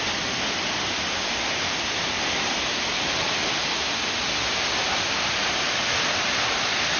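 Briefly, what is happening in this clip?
Toccoa Falls, a tall waterfall, pouring steadily down a rock face into its pool.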